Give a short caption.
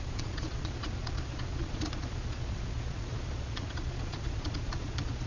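Computer keyboard keys tapped in two short runs of keystrokes as a name is typed, over a steady low electrical hum.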